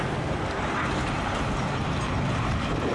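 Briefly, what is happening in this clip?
Loud, steady rumble of a CSX mixed freight train going away from a grade crossing, mixed with road vehicles driving over the crossing as the gates lift.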